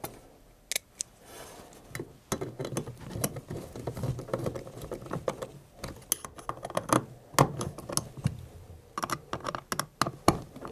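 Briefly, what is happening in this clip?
Scattered clicks, taps and rattles of small screws, a screwdriver and a metal pump bracket and plastic plate being handled and fitted together while a condensate pump is fastened to its bracket.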